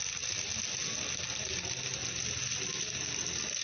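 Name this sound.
frying food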